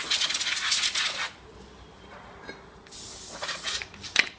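Compressed-air blow gun hissing as it blasts brake dust off a drum-brake backplate and hub; the blast cuts off after about a second and a half, a second shorter blast follows about three seconds in, and a sharp knock comes near the end.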